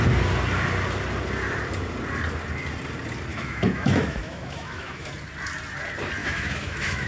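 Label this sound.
engine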